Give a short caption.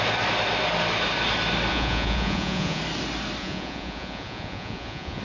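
Two coupled Class 800 trains running past along the platform.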